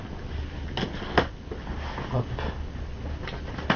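Cardboard shipping box being handled and turned over, with three sharp knocks against the cardboard and fingers scratching at the packing tape.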